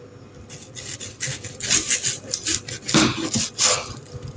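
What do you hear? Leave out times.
Kitchen knife slicing an onion on a wooden cutting board: crisp cuts and knocks of the blade on the board.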